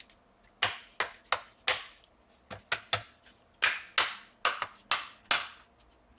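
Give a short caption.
Plastic bottom cover of an HP Omen 17 laptop snapping onto the chassis: sharp clicks in quick clusters as the clips are pressed home along the edges.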